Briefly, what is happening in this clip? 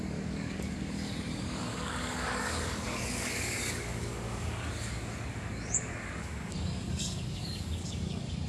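Outdoor background: a steady low rumble like distant traffic or wind, with small birds chirping now and then.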